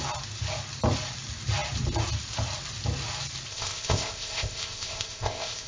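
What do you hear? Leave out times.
Rice toasting in butter and oil in a frying pan, sizzling steadily while a wooden spoon stirs it, scraping and knocking against the pan.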